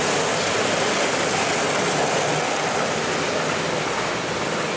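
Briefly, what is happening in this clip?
S-gauge model trains running on the layout's metal track.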